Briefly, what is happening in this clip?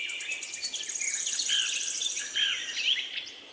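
Small songbirds singing.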